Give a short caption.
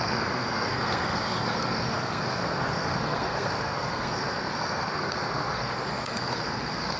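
Crickets chirping in a steady, rapidly pulsing high trill over a constant hiss.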